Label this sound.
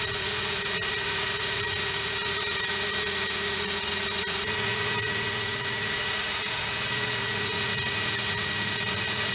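wire wheel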